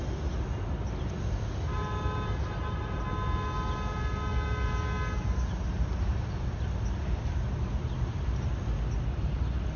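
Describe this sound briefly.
NJ Transit commuter train rumbling as it pulls away.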